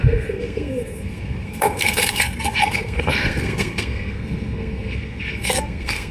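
Stainless steel bowl clinking as cooked rice is knocked out of it onto concrete. There is a quick cluster of ringing metallic clinks about one and a half seconds in and one more clink near the end.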